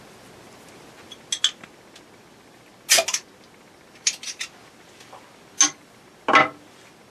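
Metal bottle opener prying the crown cap off a glass bottle of homebrew beer, then the cap and opener being set down on a wooden tabletop. A series of sharp, separate clicks and knocks, the loudest about two and a half seconds in and twice near the end.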